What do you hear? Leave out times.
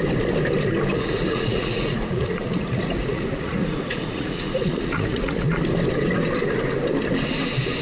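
Scuba diver breathing through a regulator underwater.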